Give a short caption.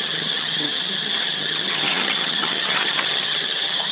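Steady high-pitched drone of insects, unbroken throughout.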